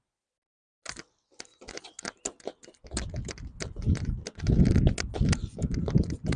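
Thick nylon-composite battle rope, doubled and unanchored, being whipped in waves and slapping on a concrete driveway. Scattered sharp slaps start after about a second and build to rapid, heavier slapping with a deep rumble underneath from about two and a half seconds in.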